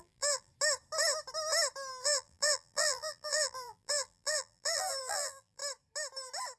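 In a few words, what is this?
rubber chicken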